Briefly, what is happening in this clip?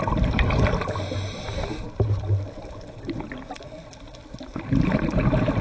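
Scuba diver breathing through a regulator underwater.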